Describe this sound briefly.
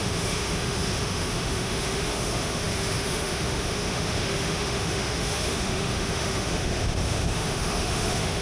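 Steady running noise of a parked airliner on the airport apron: an even rushing sound with a constant hum tone running through it.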